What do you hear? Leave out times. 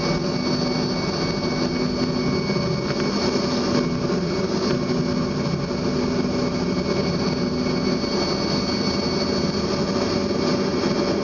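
Cabin noise of a CRJ-200 regional jet on approach: its rear-mounted GE CF34 turbofans and the airflow make a steady drone, with a high steady whine and a lower hum running through it.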